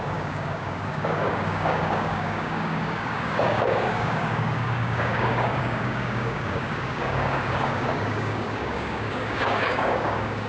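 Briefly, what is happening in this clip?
Traffic crossing the road bridge overhead, heard from beneath the deck.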